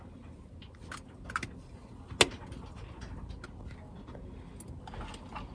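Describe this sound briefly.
Small plastic bottles being handled and set down on a tabletop: a few light clicks and taps.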